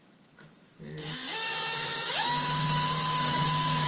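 Cordless drill driving a small hole saw into the wall of a plastic bucket. The motor starts about a second in, winds up to a higher speed a second later, then runs steady.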